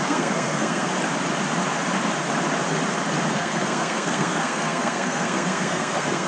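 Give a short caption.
Steady rushing and splashing of water from a large aquarium's filtration return pipes churning the surface.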